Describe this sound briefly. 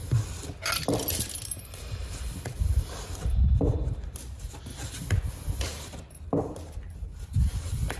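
Hand-made kutab being assembled: a metal spoon tapping and scraping as it spreads filling over dough and clinks on the glass bowl, and hands patting the folded dough on a silicone mat.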